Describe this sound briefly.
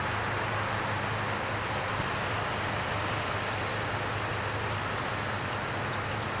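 Steady vehicle noise: a constant low engine hum under an even wash of road noise, with no distinct events.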